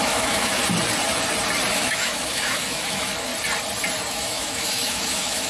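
Sliced meat stir-frying in a large wok: steady sizzling while a metal spatula stirs and tosses it, with a few light scrapes and clinks.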